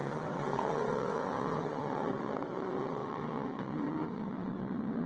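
Several dirt-track stock cars running hot laps, their engines held at speed with the pitch wavering up and down through the turn, the sound easing slightly as they pull away.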